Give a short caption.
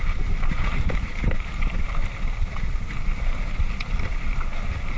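Mountain bike riding over a rough gravel farm track: a steady rumble of wind and road noise on the bike-mounted camera's microphone, with tyre and frame rattle.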